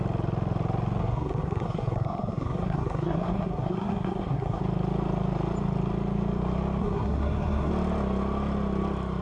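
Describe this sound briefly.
Motorcycle engine running under load on a climbing ride.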